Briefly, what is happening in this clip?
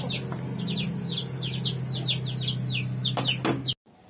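Chicks peeping continually over a steady low hum.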